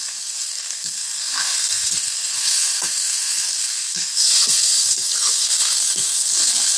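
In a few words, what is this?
frying food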